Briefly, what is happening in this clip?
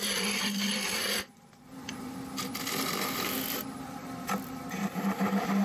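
Wood lathe running while a gouge cuts a spinning wooden spindle.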